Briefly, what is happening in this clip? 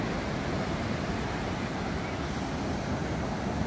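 Ocean surf.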